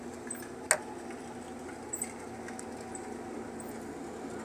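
Desoldering the wires of an amplifier's mains transformer with a soldering iron: a few light clicks and ticks as the iron and wires are handled. One sharp click comes about a second in, over a faint steady background.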